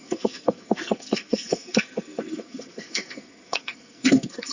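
Irregular small clicks and taps of plastic tubes and caps being handled over a table, with one louder knock about four seconds in.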